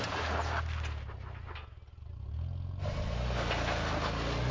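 Jeep Wrangler JK's V6 engine running at low speed while crawling over rocks, its note shifting with the throttle.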